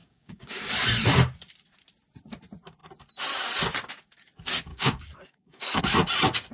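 Cordless drill driving screws through wooden blocking into the wall studs, in several short runs with pauses between.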